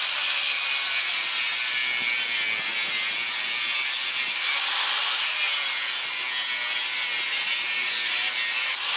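Angle grinder's cutting disc cutting through a metal bar, a loud steady grinding screech of abrasive disc on metal over the running motor.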